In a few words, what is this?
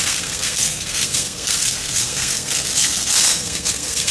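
raccoon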